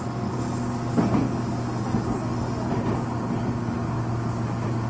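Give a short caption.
Tobu Railway electric train running along the line, heard from inside the front car: a steady low hum with rail noise.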